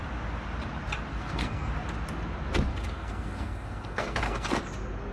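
A steady low outdoor rumble, broken by a handful of sharp knocks and taps as a person walks up across a backyard. The loudest is a deep thump about two and a half seconds in, and three quicker ones come close together near the end.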